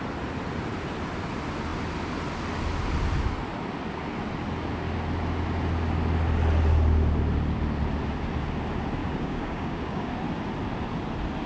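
River water rushing under a bridge: a steady, even rush of flowing water, with a low rumble swelling in about two and a half seconds in and fading out about seven and a half seconds in.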